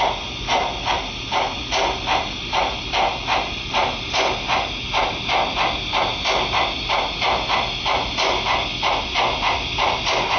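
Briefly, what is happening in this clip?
Sound of a Trix HO-scale DB Br 44 model steam locomotive, played through its onboard speaker: the uneven exhaust chuff of the three-cylinder prototype. Separate chuffs come faster and faster as the locomotive gathers speed.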